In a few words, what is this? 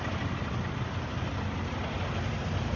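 truck engine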